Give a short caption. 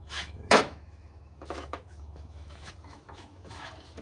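Irregular hard plastic knocks, clicks and clunks as a 1997 Ford F150's headlight assembly is pried and worked loose from its mounting.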